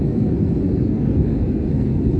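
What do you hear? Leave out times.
Steady low rumble of a jet airliner's engines and airflow heard inside the cabin at a window seat beside the wing, as the plane descends on approach to land.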